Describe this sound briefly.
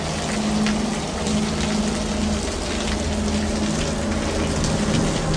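Heavy rain falling on paving and a waterlogged yard.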